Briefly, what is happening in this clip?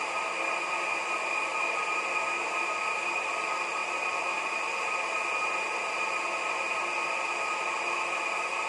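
Electric countertop blender running steadily, grinding a wet spice paste. The motor gives an even, high whine that holds the same pitch and level throughout.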